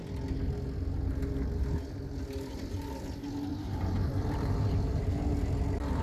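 Fishing boat's engine running steadily, a low rumbling drone with a few held tones over it.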